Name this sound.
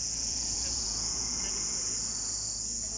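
insects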